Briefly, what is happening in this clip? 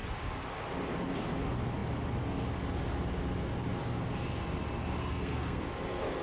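Steady background noise with about five short, high-pitched squeals spread through it.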